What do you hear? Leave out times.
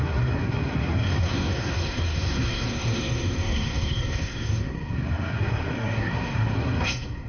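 Double-stack container train's well cars rolling past close by.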